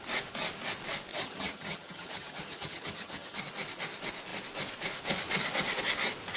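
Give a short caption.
A brush scrubbing back and forth over a freshly carved wooden relief, sweeping sawdust out of the carving.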